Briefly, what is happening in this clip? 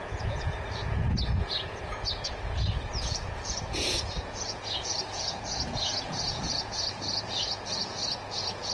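Small birds chirping.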